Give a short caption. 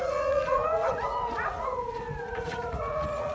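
A kennel full of sled huskies howling in chorus: many long, overlapping howls that rise and fall in pitch.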